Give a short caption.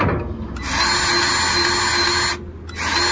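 Battery-powered grease gun motor running steadily, pumping grease into a fitting on a tractor PTO shaft.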